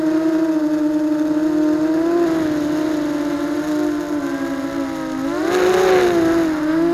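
ZMR250 racing quadcopter's brushless motors and propellers whining, heard close from a camera on the craft. The pitch holds fairly steady, dips a little about four and a half seconds in, then rises sharply with a rush of air about five and a half seconds in as the throttle is punched, and settles back.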